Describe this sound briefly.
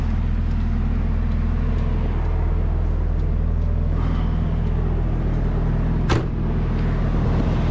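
MAN truck's diesel engine idling steadily, with a low hum throughout.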